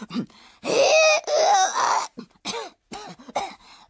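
A woman's voice imitating a rooster's crow about a second in: a hen character's strained, wavering attempt at crowing that fails, followed by short coughing, throat-clearing sounds.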